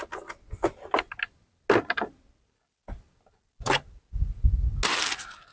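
Scattered clicks and knocks of plastic engine parts being handled while a riding mower's air filter is changed, with one sharp click about one and a half seconds in. A brief rustle near the end.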